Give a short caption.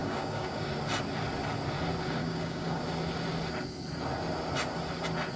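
Propane hand torch burning with a steady hissing flame while heating aluminum plates for brazing with aluminum rod.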